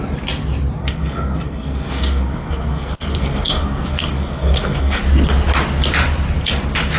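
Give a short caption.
A person eating close to the microphone: irregular crisp crunches and clicks of biting and chewing, over a steady low hum.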